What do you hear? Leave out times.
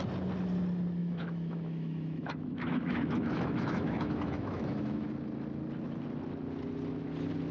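Inline-four sportbike engine heard from the rider's seat, its pitch climbing and dropping back repeatedly as the throttle is worked through the gears, with wind rushing over the microphone.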